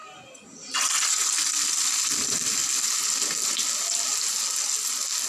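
Vada batter dropped into hot oil in a small steel kadai, setting off a sudden sizzle about half a second in that then goes on steadily as the vada deep-fries.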